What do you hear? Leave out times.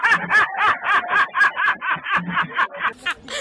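Loud, hearty human laughter.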